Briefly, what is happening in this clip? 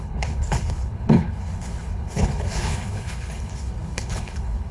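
Council Tool pickaroon's steel head struck into logs.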